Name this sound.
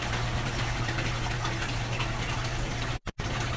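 running water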